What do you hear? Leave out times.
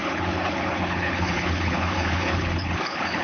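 Diesel engines of Komatsu PC210 hydraulic excavators running under load as they dig.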